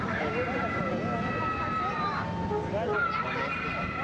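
Classic cars, among them a Ford Thunderbird, run slowly past with a low engine rumble under the chatter of a crowd. A steady high-pitched tone is held for about two seconds, stops, and starts again near the end.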